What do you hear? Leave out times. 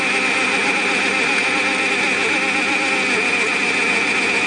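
Bench pillar drill (Lidl Parkside PTBMOD 710 B2) running at 500 rpm, a 12 mm twist bit cutting steadily through steel flat bar that has a pilot hole.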